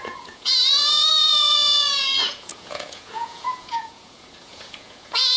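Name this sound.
kitten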